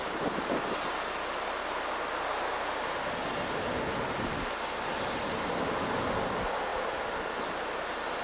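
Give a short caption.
Steady rushing background noise, like wind on the microphone.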